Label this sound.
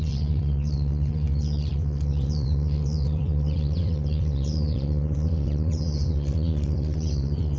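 bird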